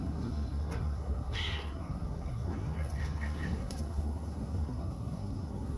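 Resting goslings giving faint, soft sleepy chirps, a few short ones clustered about three seconds in, over a steady low background hum.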